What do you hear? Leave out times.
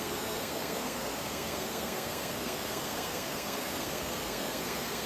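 Waterfall water cascading over rock into a pool: a steady rushing hiss.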